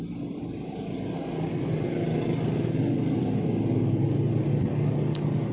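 A motor vehicle engine running steadily, growing louder over the first few seconds. A single sharp click about five seconds in.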